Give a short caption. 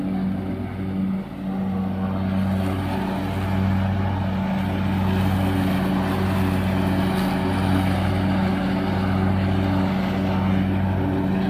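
John Deere LX172 lawn tractor's engine running steadily under load while mowing.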